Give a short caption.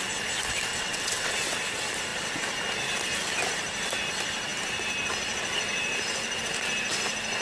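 Insects chirring steadily in a high, even pulse, with a few short sharp clicks.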